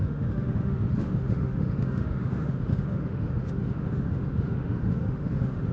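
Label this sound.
car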